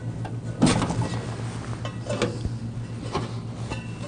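Light clicks, knocks and rubbing of hands unplugging the electrical connector from a walk-in cooler evaporator's PSC fan motor assembly, the clearest click about a second in, over a faint steady hum.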